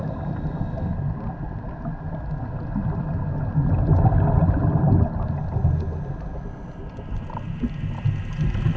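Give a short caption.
Underwater ambience picked up by a submerged camera: a steady, muffled low rumble of moving water.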